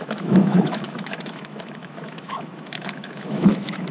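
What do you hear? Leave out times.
Scattered small clicks, taps and rustling as ice-fishing tackle is handled while a tip-down is reset over the hole.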